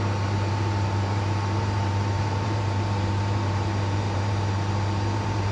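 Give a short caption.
Metal lathe running steadily: a constant low hum with a few steady higher tones over an even hiss.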